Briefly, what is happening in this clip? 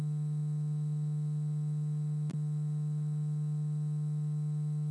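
A steady low electrical hum: one loud, unchanging low tone with fainter higher overtones, holding an even level throughout.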